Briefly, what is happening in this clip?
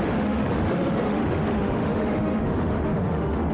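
Loud, steady rushing roar inside an Airbus A330's cabin on landing: the engines and airframe on the rollout.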